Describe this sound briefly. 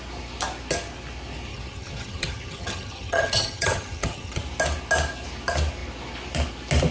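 Metal potato masher knocking and clinking against a glass bowl while mashing steamed pumpkin, in quick runs of sharp knocks.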